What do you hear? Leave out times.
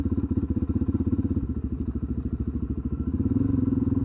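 Suzuki DR-Z400SM's single-cylinder four-stroke engine as the bike slows.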